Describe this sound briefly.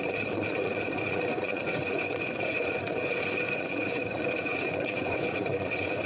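Steady rattling and scraping noise of a bicycle ridden over a muddy grass course, picked up by a camera mounted on the bike or rider.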